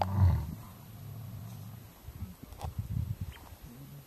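Male lion vocalising: a deep call about half a second in, then a run of short low grunts a little past the middle.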